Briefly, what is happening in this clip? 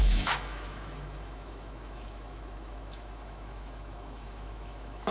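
Chicken pieces sizzling in butter in a frying pan, a steady hiss as a liquid mixture is poured over them from a bowl.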